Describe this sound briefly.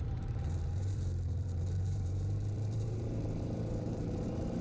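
Suzuki DR650's single-cylinder four-stroke engine running steadily at cruising revs under a rush of wind and road noise.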